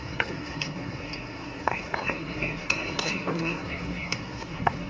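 A metal spoon clinking and scraping against a plate at irregular intervals as rice is spooned out.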